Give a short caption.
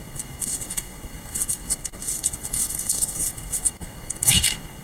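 Close handling of paper and cardboard pieces: faint rustles, scrapes and small clicks.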